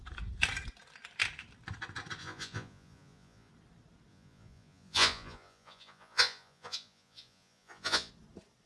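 Plastic toy fruit pieces handled on a wooden cutting board: a quick run of clicks, taps and rubbing over the first three seconds, then a louder rattle a little after five seconds and a few separate knocks and taps.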